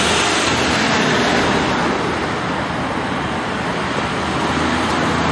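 City road traffic: passing cars make a steady wash of tyre and engine noise, easing slightly midway and swelling again near the end as another vehicle approaches.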